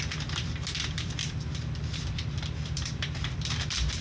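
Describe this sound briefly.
Clear plastic card sleeve and holder crinkling and crackling in short bursts as a trading card is slipped in and handled with gloved hands, over a low steady hum.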